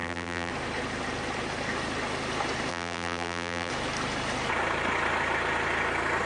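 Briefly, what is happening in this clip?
An engine running steadily with a low, even hum under a steady outdoor noise.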